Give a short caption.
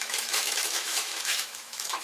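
Plastic snack bag crinkling as it is handled, a run of irregular sharp crackles and rustles.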